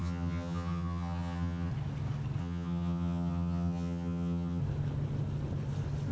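A motorboat's engine runs steadily under way, with wind and water noise. Near the start a brief tone rises and then falls. About two and a half seconds in, a short pitched sound is heard.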